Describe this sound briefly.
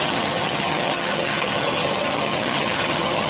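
Semi-automatic two-piece carton folder gluer running steadily: a continuous mechanical whir of its belts, rollers and drive, with a steady hum and faint ticking as corrugated cardboard sheets feed through.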